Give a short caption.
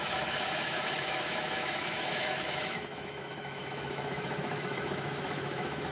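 A band saw running as it cuts through a thick mango-wood block, with a couple of sharp ticks.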